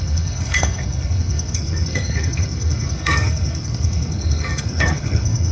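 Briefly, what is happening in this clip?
Steady high-pitched chorus of insects trilling continuously, over a low rumble.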